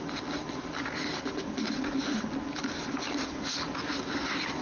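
Thin box cardboard being folded and creased by hand against a tabletop: irregular rustling, scraping and small taps.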